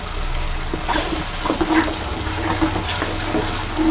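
Tomato paste sizzling as it fries in a hot metal kadai, with a steel spatula stirring through it and scraping the pan in short strokes about every half second.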